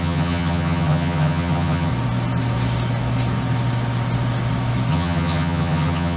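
Steady low electrical or mechanical hum, with a few faint soft clicks of a metal crochet hook and yarn being handled.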